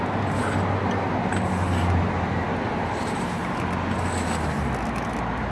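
Steady rumble of road traffic in the background, with a low hum that drops away about five seconds in.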